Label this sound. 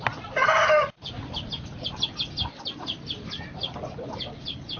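chicken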